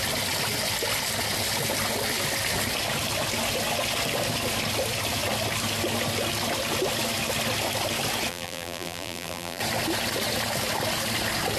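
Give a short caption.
Water trickling and running steadily.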